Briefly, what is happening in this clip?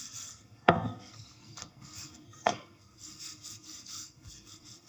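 Wooden rolling pin rolling out a potato-stuffed paratha on a marble counter.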